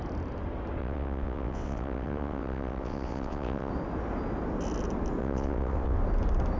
Greenham Commom cruise missle bunkers - 2009-03-25 165548 Greenham Common
2009-03-25 165548 Greenham Common - helicopters landing on former cruise missile bunkers.